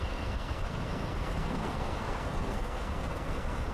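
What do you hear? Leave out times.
Motorcycle running steadily while being ridden, with heavy wind buffeting on the microphone as the loudest part.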